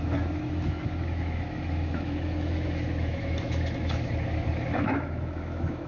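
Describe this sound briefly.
Kato crawler excavator's diesel engine running steadily, with sharp knocks and clanks about a dozen times as the machine works across the bank.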